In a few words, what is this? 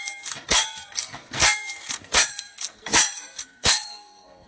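rifle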